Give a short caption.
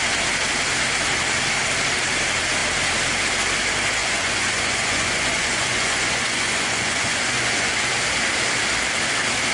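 Heavy rain pouring down onto paving and flooded, running ground.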